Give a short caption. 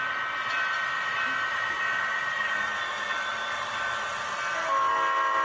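An O-scale Atlas SD40 model locomotive's onboard sound system plays a steady diesel engine sound through its small speaker.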